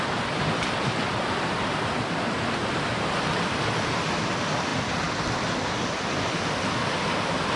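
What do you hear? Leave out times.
Steady rush of river water tumbling over waterfalls and rapids.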